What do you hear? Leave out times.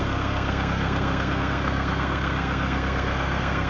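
Kubota MU-5501 tractor's four-cylinder diesel engine running steadily, with the rear hydraulic lift being raised and lowered. The engine's note shifts slightly a few times.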